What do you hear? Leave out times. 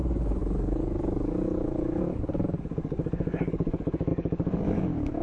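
Dual-sport motorcycle engine running with the throttle changing, its pitch rising and falling as it revs up and down.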